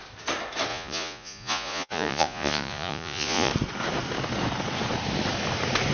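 Running footsteps, about three a second. About one and a half seconds in they break off sharply, and a rising rush of wind buffeting the microphone takes over, with the footfalls of someone running on snow underneath.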